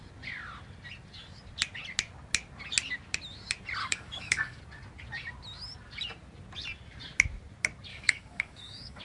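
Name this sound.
bulbul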